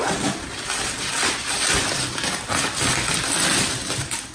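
Plastic packaging and packing material rustling and crinkling, with scattered soft taps and clicks, as items are lifted out of a box.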